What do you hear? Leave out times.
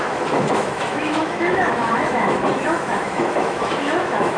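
A diesel railcar running along jointed track, heard from the driver's cab.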